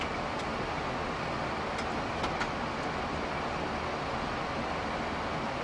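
Steady rushing flight-deck noise of a Boeing 737-400 in cruise: air rushing past the nose and windscreen with the cabin air-conditioning hiss. A few faint clicks come around one and a half to two and a half seconds in.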